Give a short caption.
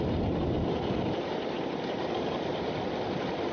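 Two-wheel walking tractor's single-cylinder diesel engine running under load as it hauls a loaded trailer through deep mud.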